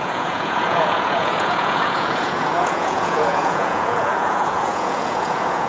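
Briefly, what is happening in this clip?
Steady engine and traffic noise from idling fire trucks and road vehicles around the scene, with faint voices in the background.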